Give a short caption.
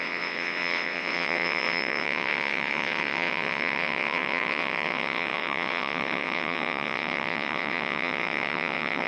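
Bell UH-1 Huey helicopter.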